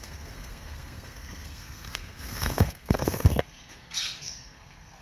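Pigeon's wings flapping in a quick flurry of claps lasting about a second, around the middle, followed by a brief rustle.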